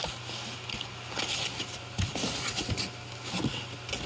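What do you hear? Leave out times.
Cardboard takeout box being handled and its flaps worked open.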